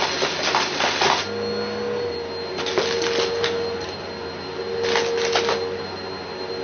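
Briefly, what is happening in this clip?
Shark upright vacuum running steadily with a motor hum and a high whine, its brushroll sucking up shredded cardboard pieces from carpet.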